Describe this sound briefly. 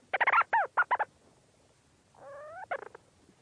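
Leach's storm petrel calling close-up from inside its burrow.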